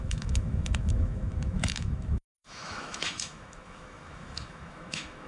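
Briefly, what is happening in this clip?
Wood campfire crackling, with frequent sharp pops over a low rumble.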